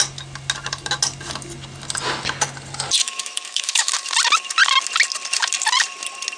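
Hands fitting a metal heat sink and spring clip onto a circuit board: scattered clicks. About three seconds in the sound changes abruptly, and short squeaks and taps follow as the board is handled and worked on.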